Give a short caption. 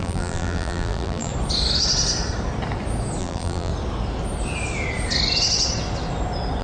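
Park morning ambience.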